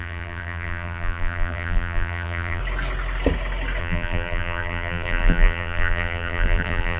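Military vehicle engine idling steadily, with a single sharp knock about three seconds in.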